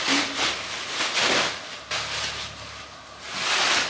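Thin white plastic bag rustling and crinkling as it is handled and spread out, in several irregular bursts, the loudest about one and a half seconds in, with a longer swelling rustle near the end.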